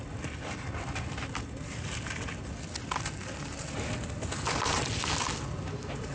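Hands crumbling chunks of dried sand-cement into a basin of water: a few scattered gritty crunches and crackles, the loudest a pair about four and a half seconds in, over a quiet steady background.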